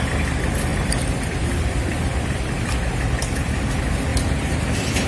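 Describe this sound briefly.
Steady low rumble of a gas burner heating a large cast-iron pancake pan, mixed with street traffic noise.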